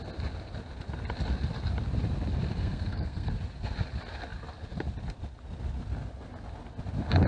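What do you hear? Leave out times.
Mountain bike rolling over a gravel track: tyre crunch and knocks and rattles of the bike over bumps, with wind on the microphone.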